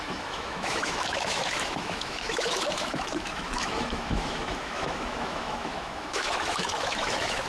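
Shallow seawater splashing and sloshing in irregular bursts as someone wades through it.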